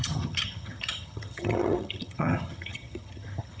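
A metal spoon and chopsticks clicking a few times against a ceramic soup bowl, then chewing of a mouthful of fish.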